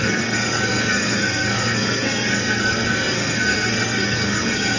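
Steady machinery running, a constant mechanical noise with a high whining tone over it.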